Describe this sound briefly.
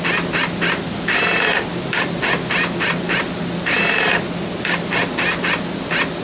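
Nikon SB-600 speedlight's motorized zoom head whirring in dozens of short bursts, one after another, as the zoom is stepped in and out.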